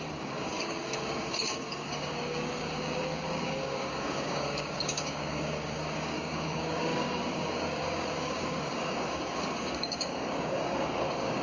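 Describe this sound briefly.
Mercedes-Benz OM457LA six-cylinder diesel of an O500 UA articulated city bus, heard inside the passenger cabin as the bus pulls away under acceleration.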